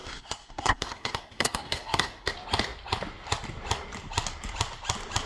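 A rapid, irregular string of sharp clacks and snaps, several a second, from airsoft guns firing and BBs striking during a firefight. The loudest single crack comes near the end, followed by a brief hush.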